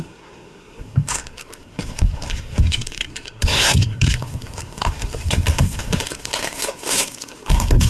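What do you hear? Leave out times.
A trading-card box being opened by hand, with the foil packs handled: wrappers crinkle, cardboard and wrap tear, and there are scattered clicks.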